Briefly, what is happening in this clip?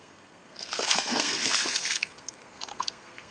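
Hooked musky thrashing at the water's surface.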